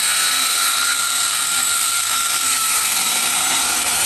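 A power tool running steadily: a high, even whine over a loud hiss, with no pauses or changes in speed.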